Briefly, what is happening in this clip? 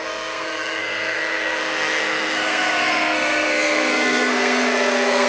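Radio-controlled Airco DH.2 scale biplane model's engine and propeller droning steadily in flight.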